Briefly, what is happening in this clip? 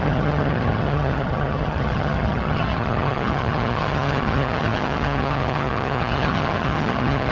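Dramatized sound of a steamship's hull breaking apart: a loud, continuous deep rumble with a few faint cracks along the way, meant to recreate the brittle fracture of the Titanic's steel.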